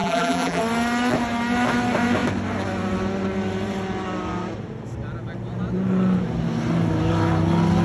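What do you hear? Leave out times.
Drift cars sliding through a corner, their engines revving up and down again and again as the throttle is worked, with tyre squeal from the sliding tyres.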